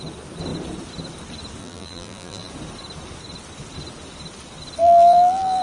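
A wolf howl starts about five seconds in: one loud, long note that rises slightly and then holds. Before it there is only a faint outdoor hiss, with a soft high chirp repeating about twice a second.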